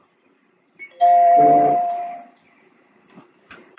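Phone text-notification ding: one chime tone about a second in that rings out and fades over a little more than a second, followed by a few faint clicks.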